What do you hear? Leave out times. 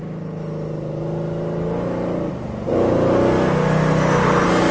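1971 Dodge Coronet Custom's 400 big-block V8 coming closer, its note wavering up and down as the throttle is worked through a slalom.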